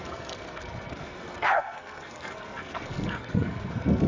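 A dog gives one short, high yelp that falls in pitch, about halfway through, during rough play with other dogs. Near the end, a low rustling noise builds.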